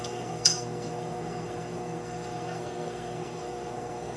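Microwave oven running with a steady hum, heating a dish of chicken, with a couple of light clinks in the first second.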